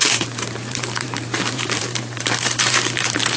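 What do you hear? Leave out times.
A packaged grab bag crinkling and rustling as it is handled and opened, with irregular sharp crackles.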